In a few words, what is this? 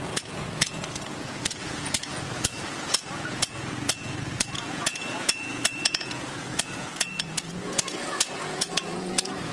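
hammer on anvil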